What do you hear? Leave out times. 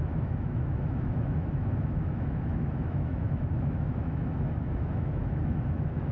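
Airliner jet engine noise: a steady, deep drone that stays even throughout, with most of its weight in the low end.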